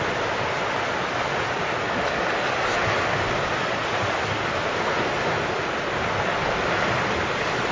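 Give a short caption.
Steady wash of ocean surf, an even rushing noise without distinct breaks.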